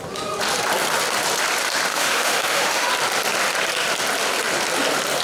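Audience applauding, the clapping rising about half a second in and then holding steady.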